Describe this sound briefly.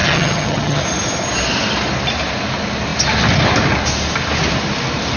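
Garbage truck running steadily.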